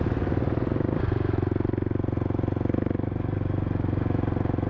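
Kawasaki D-Tracker 250X's single-cylinder four-stroke engine with a Yoshimura RS-2 slip-on exhaust, running steadily at low revs as the bike pulls away and rides on. It is heard through a mic inside the rider's helmet.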